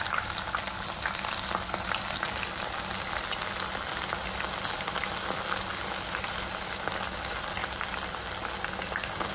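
Rava-coated jackfruit slices frying in hot coconut oil in a pan: a steady sizzling hiss with scattered small pops and crackles.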